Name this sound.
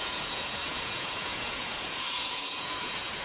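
angle grinder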